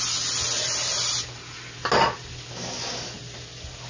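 Aerosol cooking spray hissing steadily into a hot cast-iron skillet, cutting off about one and a half seconds in. A sharp knock follows a little later, the loudest sound, then faint sizzling of the oiled pan.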